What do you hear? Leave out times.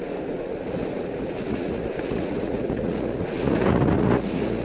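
Wind buffeting the microphone of a helmet camera on a moving bicycle.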